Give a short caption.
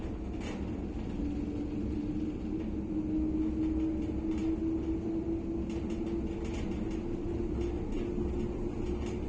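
Interior running noise of a 1963 PaFaWag EN57 electric multiple unit: a steady low rumble with a faint whine that slowly rises in pitch as the train speeds up. Occasional short knocks come from the wheels passing over rail joints.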